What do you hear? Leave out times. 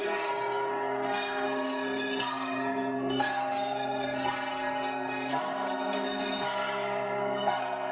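Russian Orthodox church bells rung by hand from the belfry, close up. A ringer pulls the clapper ropes of the small and large bells in a continuous rhythmic peal, many bells overlapping and ringing on with no pause.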